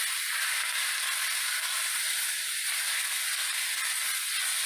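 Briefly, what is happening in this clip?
Ground turkey sizzling in a stainless steel pan while a spatula breaks it up and scrapes across the pan.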